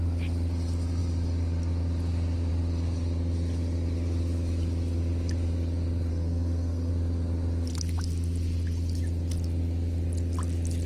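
An engine running steadily at constant speed, a low even drone, with a few light clicks and knocks in the last third.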